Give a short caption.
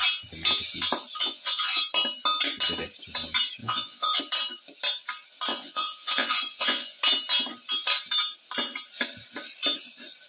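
A spoon stirring and scraping garlic cloves, onions and shallots around a frying pan.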